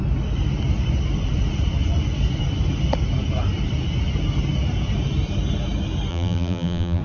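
Trenitalia Blues InterCity train heard from inside the passenger cabin as it rolls slowly into a station: a steady low rumble, with a high thin whine that sets in just after the start and fades near the end, and a single click about two and a half seconds in.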